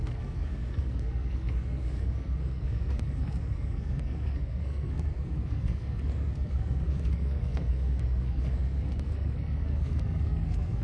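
Steady low rumble of a vehicle driving along a snow-covered road, heard from inside the cab.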